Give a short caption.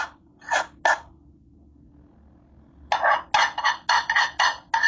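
A metal utensil clinking and scraping against a saucepan in two rapid, busy bursts, with scattered single clicks around them.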